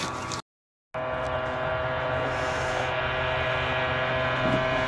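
Steady machine hum with several held tones, after a brief dropout about half a second in.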